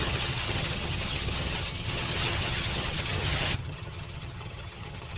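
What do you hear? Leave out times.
Heavy rain pelting a car's windshield and roof while driving.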